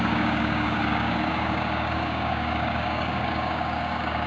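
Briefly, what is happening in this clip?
Diesel farm tractor engines working under load, the engine speed rising and falling as they pull and push soil.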